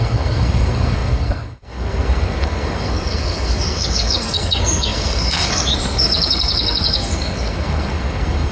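A songbird singing a phrase of quick high notes that ends in a fast trill, with one sharp plastic click about halfway through as a blue plastic egg carrier is snapped open. A low steady rumble lies underneath.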